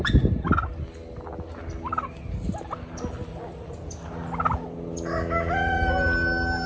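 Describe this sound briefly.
Farmyard poultry calling, turkeys among them.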